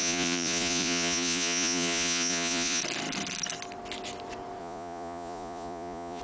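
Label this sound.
sewing machine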